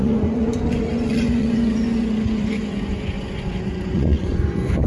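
Level crossing barrier mechanism humming steadily as the booms rise, fading out about three seconds in as the barriers reach the upright. Knocks and rustling follow near the end.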